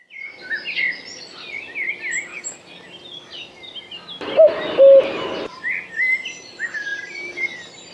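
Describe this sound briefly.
Songbirds chirping and singing in short scattered phrases.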